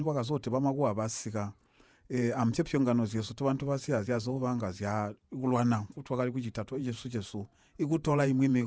Regina Munkuli interviews Mr. Mwinde, Historian at Chief Siansali’s Court, about the traditional tribal identification which was customary among Batonga women, namely the removal of the front six teeth. Regina then asks about the traditional marriage among the Batonga and Samuel Mwinde describes in detail how, and through whom a marriage was arranged between two families. The interview also briefly touches upon the performance of Ngoma Buntibe; Mr Mwinde explains that traditionally, it is played to honour a married man who has passed on, mainly, for a chief or headman. Traditionally, it is only performed in the context of a funeral.
Zimbabwe